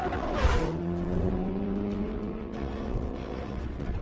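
Rally car engine accelerating hard. About half a second in, a car rushes past with a whoosh and a drop in pitch, then the engine climbs steadily in pitch as it pulls away.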